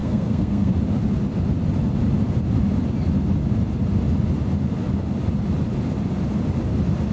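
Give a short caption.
A passenger boat's engine running steadily as a low drone, with the hiss of water and wind over it.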